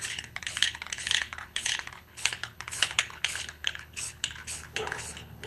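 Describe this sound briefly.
Handling sounds at a work table: irregular metal clinks, taps and light scraping in clusters.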